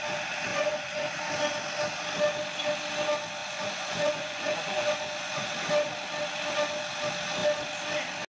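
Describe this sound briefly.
Twin-spindle CNC wood router running, its spindles giving a steady high whine over the hiss of the bits cutting into wooden panels.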